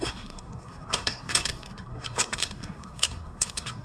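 Irregular small metallic clicks and scrapes of a feeler gauge being slid in and out between the camshaft lobe and exhaust valve bucket of a 2006 Yamaha YZ450F, checking valve clearance.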